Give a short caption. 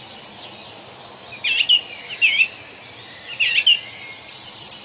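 Birds chirping and singing in turn.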